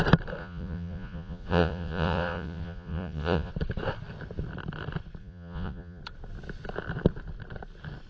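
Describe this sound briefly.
Paddle strokes and water sloshing against a stand-up paddleboard.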